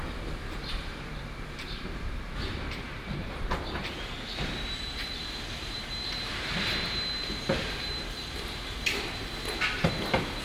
Construction site construction sound, Traffic sound, sound of the birds
Zhubei City, 嘉興路199-6號, 7 May 2017